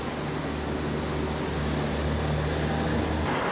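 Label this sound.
street traffic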